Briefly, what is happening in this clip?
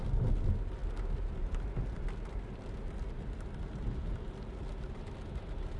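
Cabin noise inside a 2022 Lexus ES300h hybrid driving on wet roads: a steady low rumble and hiss of tyres on the wet surface.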